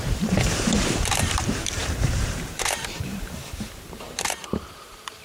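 Camera shutters clicking, about eight shots spread out, some in quick runs of two or three, over a low rumble that fades away.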